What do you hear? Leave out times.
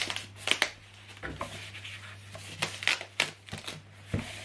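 White protective wrapping being pulled off a portable Bluetooth speaker: irregular rustling and crinkling with sharp handling clicks, over a steady low hum.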